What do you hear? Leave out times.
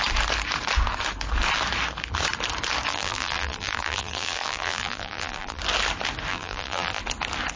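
Small plastic packets of diamond painting drills crinkling and rustling as hands sort through a clear plastic bag of them: a continuous, irregular run of crackles.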